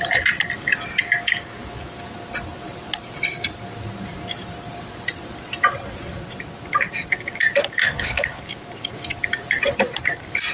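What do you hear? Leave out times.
Plastic parts of a toy train engine being handled and pulled apart by hand: scattered light clicks and taps, with a few louder knocks as pieces are put down on the table.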